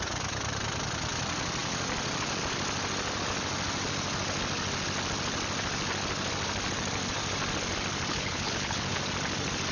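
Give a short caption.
Lifan 20 hp aerosled engine driving its propeller at full throttle during a static thrust test, pulling about 80 kg on the scale.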